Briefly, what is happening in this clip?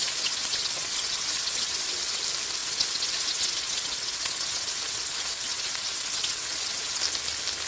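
Chopped red onion sizzling in olive oil in a nonstick frying pan: a steady hiss dotted with small crackles.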